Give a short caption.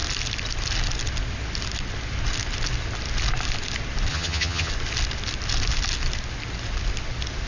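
Blizzard wind rumbling low on the microphone.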